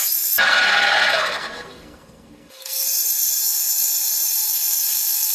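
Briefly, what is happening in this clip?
The 1950 drill milling machine running with a high, steady whine as it drills into a steel gear.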